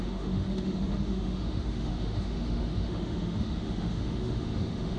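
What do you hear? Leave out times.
The vehicle's engine running steadily, heard from inside the cab, under a constant hiss of rain and water splashing as it drives through a flooded street.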